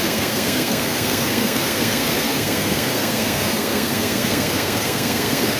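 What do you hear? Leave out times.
A steady, even rushing noise that does not change and has no separate sounds in it.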